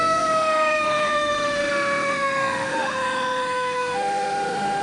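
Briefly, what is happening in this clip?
Fire engine sirens: a siren winds up in pitch, holds.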